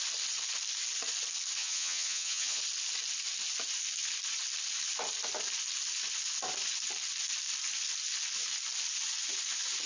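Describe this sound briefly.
Chopped onions and tomatoes sizzling steadily in hot oil in a kadai. They are stirred, with a few short knocks and scrapes against the pan.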